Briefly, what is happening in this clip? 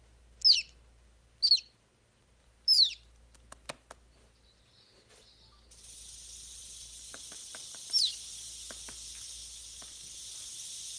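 A young chick cheeping in short, high single calls while held in a Gaboon viper's jaws, the distress calls of envenomated prey. The calls come in clusters.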